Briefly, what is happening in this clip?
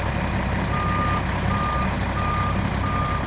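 The Mack 12.0-litre inline-six turbo diesel of a 2002 Mack semi truck running.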